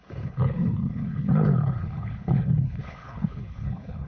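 A pride of lionesses growling over a kill as they feed, in rough, low-pitched bursts about once a second.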